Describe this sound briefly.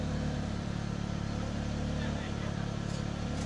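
Steady low hum inside a taxi cab, the engine idling with no change in pitch.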